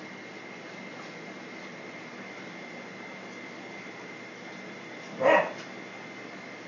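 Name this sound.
aquarium pump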